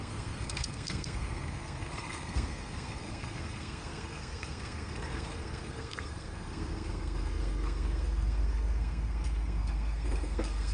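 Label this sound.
car engine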